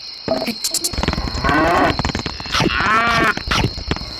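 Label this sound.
cow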